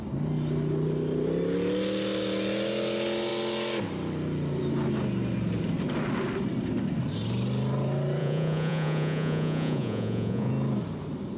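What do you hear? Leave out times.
Off-road race vehicle's engine revving hard in several bursts: the pitch climbs under throttle and drops sharply each time it lets off.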